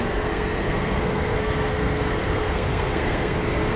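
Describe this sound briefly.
Heavy wind noise rushing into an open-visor motorcycle helmet and over the microphone inside it, with the motorcycle engine's steady hum underneath.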